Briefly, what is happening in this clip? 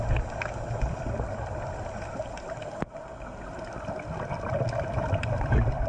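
Underwater sound through a dive camera: a steady muffled drone.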